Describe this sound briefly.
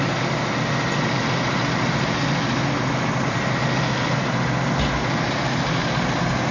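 Engine of a large tracked telehandler running steadily, with a constant low hum and a thin steady whine above it.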